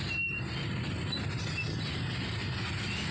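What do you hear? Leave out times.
Busy street traffic, mainly motorcycles, as a steady engine rumble.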